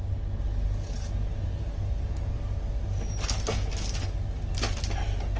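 A few light knocks and clicks from kitchen handling, a faint one about half a second in and a cluster of them in the second half, over a steady low hum.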